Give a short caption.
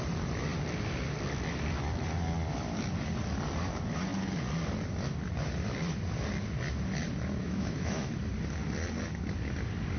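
Several racing ATV engines running hard at once, loud and continuous.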